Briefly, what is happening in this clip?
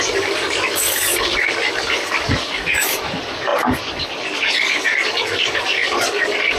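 Metal ladle and fine mesh strainer clinking and tapping against a stainless-steel soup pot while foam is skimmed off simmering sour soup, a few light clinks scattered over a low steady background.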